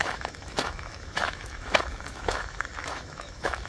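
Footsteps of a person walking on a dirt road at an even pace, about three steps every two seconds.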